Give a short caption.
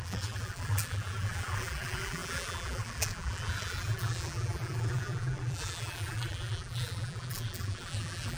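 Steady road traffic from the street outside, with vehicles passing and swelling louder now and then, mixed with scattered knocks and scrapes of someone climbing down a ladder from a loft.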